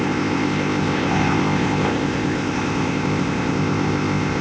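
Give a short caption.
JCB 3DX backhoe loader's diesel engine running steadily under load while the backhoe digs soil and swings to a dump truck.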